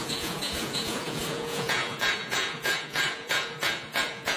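Pneumatic forging hammer striking red-hot steel on the die. About one and a half seconds in, it delivers a fast run of about ten ringing blows, roughly three a second, over a steady machine hum.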